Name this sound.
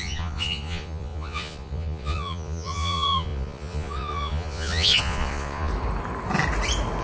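monkey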